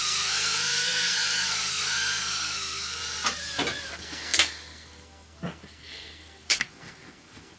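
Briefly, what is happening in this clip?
Happymodel Mobula 6 micro whoop's brushless motors and ducted propellers whining in flight, the pitch wavering up and down with the throttle.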